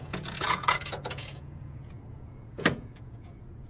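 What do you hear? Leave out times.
Rattling and rustling of a handheld camera being handled and covered by clothing.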